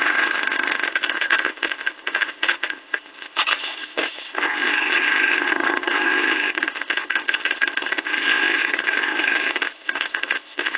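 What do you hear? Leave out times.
Flat plastic stirring stick scraping round the inside of a plastic mixing cup as epoxy resin is stirred: a fast, steady scratchy rasp.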